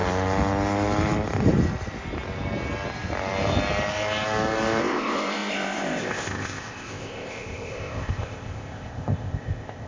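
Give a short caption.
Two-stroke racing kart engines on track, a Rotax Micro Max among them, each revving up in pitch along the straights and dropping back into the corners.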